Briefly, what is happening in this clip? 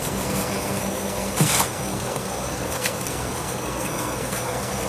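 Paper towel crinkling and a cotton bandage rustling as a pork loin is wrapped and squeezed tight by hand.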